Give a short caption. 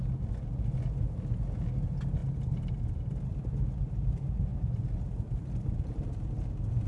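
Low, steady rumble of a Mercedes CLA 200's engine and cabin noise, heard from inside the car as it moves slowly.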